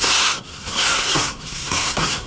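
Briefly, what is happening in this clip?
Perforated stainless steel pizza peel scraping and sliding across the oven's baking stone in repeated bursts as the pizza is lifted, turned and slid back in.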